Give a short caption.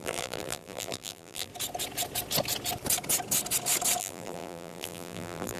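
Hand ratchet clicking in quick runs of ticks, several times over, as ignition-coil bolts and spark plugs are turned on a four-cylinder engine. Between the runs, gloved hands handle plastic connectors and metal parts.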